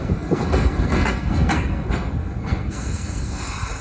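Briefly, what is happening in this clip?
New York City subway train pulling into an elevated station, its wheels clacking sharply over rail joints over a steady rumble.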